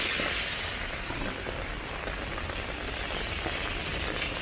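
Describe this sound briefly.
Rain falling on a city street.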